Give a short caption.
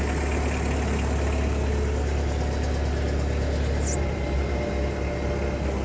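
Kubota's diesel engine idling steadily, with a strong low hum.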